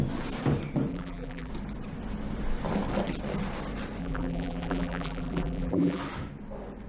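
Books and files being pulled from a bookcase and handled: a few soft knocks and some rustling, then one loud thump about five and a half seconds in.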